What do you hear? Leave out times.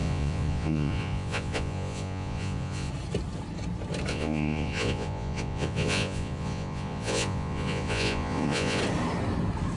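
Steady low hum inside a car cabin.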